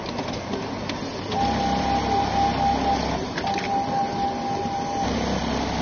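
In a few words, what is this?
sewing machine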